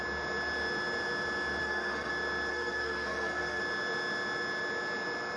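A pump running steadily: a constant mechanical hum with a thin high whine held at one pitch. A low rumble under it drops away a little past halfway.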